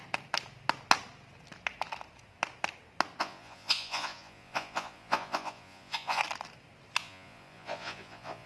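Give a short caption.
Hands handling plastic-packaged candies in a pile of surprise eggs and small plastic candy tubs, making many sharp plastic clicks and clacks.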